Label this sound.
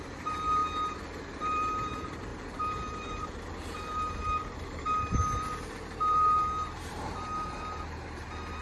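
backup alarm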